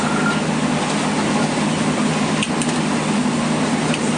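Steady low hum inside a stopped public-transport vehicle with its doors open, as passengers climb aboard. A few light knocks from their steps and bags come about two and a half seconds in and again near the end.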